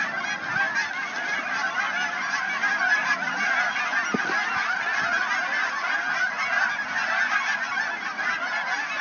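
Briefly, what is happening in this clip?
A large flock of geese honking continuously, a dense jumble of calls.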